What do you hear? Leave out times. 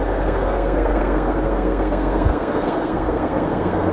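Wind rushing over the microphone and fat tyres rolling on packed snow as a fat bike speeds downhill, with a few knocks as it runs over bumps.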